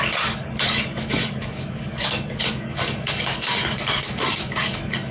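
Irregular clicks and scrapes of a handheld wireless microphone's plastic body being twisted and handled to open its battery compartment, stopping about five seconds in.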